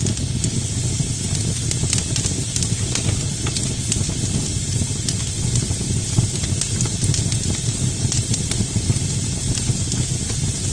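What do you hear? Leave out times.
Damp firewood burning in a fireplace: a steady hiss of moisture steaming out of the wood over a low rumble of flame.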